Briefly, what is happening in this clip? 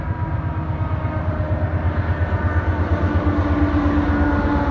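A diesel-hauled passenger train passes on the line below.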